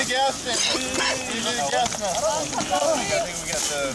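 Several people talking indistinctly in the background, with a few short clicks.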